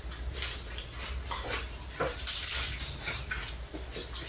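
Crisp lettuce leaves and crispy bánh xèo (sizzling rice-flour pancakes) rustling and crackling as they are torn and handled for wrapping, in short scattered crackles with one longer rustle near the middle.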